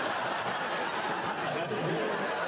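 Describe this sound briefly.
Studio audience laughing steadily, a dense mass of many people's laughter with no pauses.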